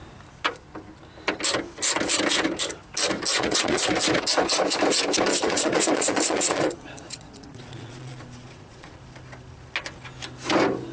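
Ratcheting screwdriver clicking rapidly for about five seconds as it backs a T25 Torx screw out of the door latch. A single knock about a second before the end.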